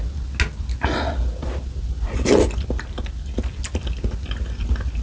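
Close-up mouth sounds of someone chewing a spoonful of instant ramen noodles and egg: wet clicks and smacks throughout. There is one louder, sharper noise about two seconds in.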